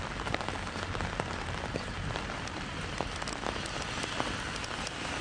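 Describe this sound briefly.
Steady light rain pattering on an umbrella, a dense spray of small drop ticks.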